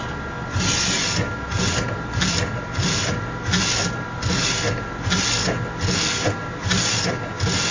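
MP5i direct-to-garment printer at work: after a steady hum, about half a second in, the print carriage starts its printing passes, a rhythmic swishing about every three-quarters of a second, with the mechanism's faint steady whine underneath.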